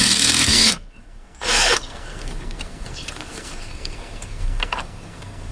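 Power drill driving a deck screw into a composite deck board. It runs hard and stops about half a second in, then gives a second short burst about one and a half seconds in. Light clicks and knocks follow.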